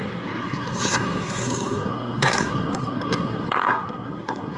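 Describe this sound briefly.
Small toy cars knocked and scraped on a hard tabletop close to the microphone.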